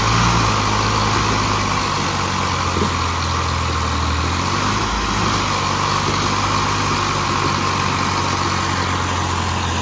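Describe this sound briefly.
Diesel tractor engines running hard, their pitch stepping up and down several times as the throttle changes, pulling against each other in a tug-of-war under heavy load.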